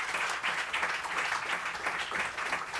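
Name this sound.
applause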